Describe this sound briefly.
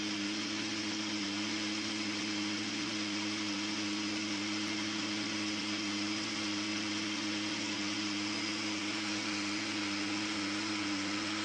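Homemade centrifuge, a tuna can spun at about 6500 rpm inside a bucket, running at a steady speed. It makes a loud, constant motor hum and whine that neither rises nor falls.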